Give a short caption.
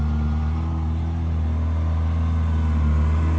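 2004 Ferrari 360 Spider's 3.6-litre flat-plane-crank V8 idling steadily as it warms up after a cold start.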